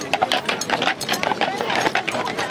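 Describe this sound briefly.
Harnessed draft horses' hooves clopping on cobblestones as a team is led past, with a crowd talking all around.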